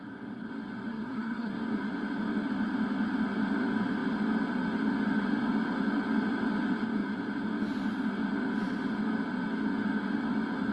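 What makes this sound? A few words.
drone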